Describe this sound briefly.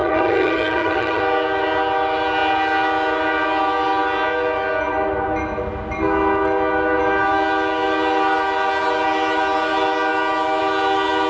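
Diesel freight locomotive's multi-chime air horn sounding two long blasts, a short one and a final long one, the grade-crossing signal, as the train approaches.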